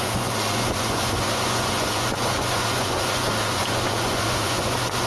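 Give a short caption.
Outboard motor of a ski boat running at a steady 2800 RPM under the load of towing a water skier: an even, unchanging drone. Wind buffets the microphone and the wake rushes beneath it.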